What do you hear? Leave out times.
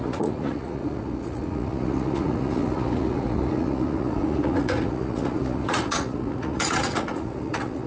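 Wooden cattle squeeze chute being worked: repeated sharp knocks and clacks of its gates and latches over a steady low hum.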